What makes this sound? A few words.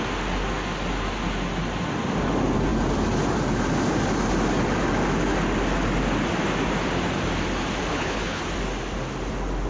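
ocean waves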